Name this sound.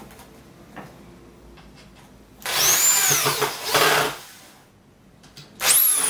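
drill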